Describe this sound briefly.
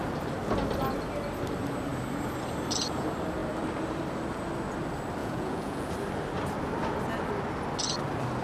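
City street ambience.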